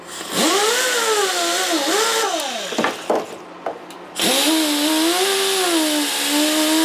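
Rotary tool spinning a polishing wheel against the guitar's frets: a motor whine that sags and rises in pitch as it bears on the frets. It eases off about two and a half seconds in and comes back louder about a second later.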